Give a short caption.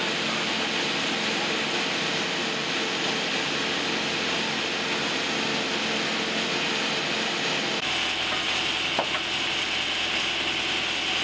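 Boat travel lift's engine running steadily.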